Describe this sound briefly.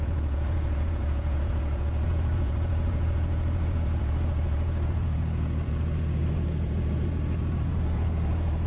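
UTB 445 tractor's diesel engine running steadily while the tractor works a rotary tiller through garden soil, heard from inside the cab. Its note shifts slightly a few times.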